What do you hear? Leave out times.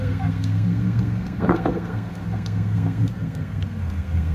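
Hummer H1 engine running as the truck drives through a muddy water crossing, a steady low drone whose pitch shifts up and down with the throttle.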